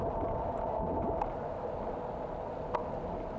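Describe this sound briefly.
Bicycle rolling along a paved path, heard from a camera on the bike.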